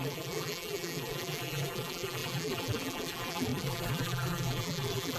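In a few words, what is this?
DC motor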